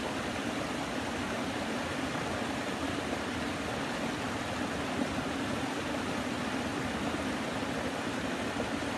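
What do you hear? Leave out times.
Small woodland stream spilling over low rock ledges: a steady, even rush of water.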